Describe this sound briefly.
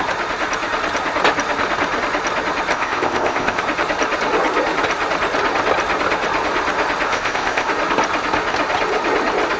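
12¼-inch gauge steam locomotive running along the line, with steam hiss over the rumble and clatter of the train.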